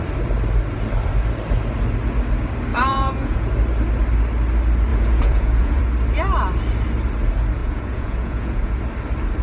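Steady low road and engine rumble inside a moving SUV's cabin at highway speed. Two short vocal sounds come about two and a half seconds in and again about six seconds in.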